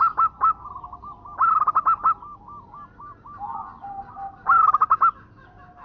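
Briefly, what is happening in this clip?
Zebra dove (perkutut) singing loudly: repeated phrases of rapid staccato cooing notes, each opened by a lower note.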